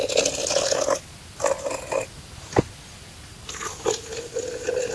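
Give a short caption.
Coffee poured from a camp percolator into an insulated tumbler.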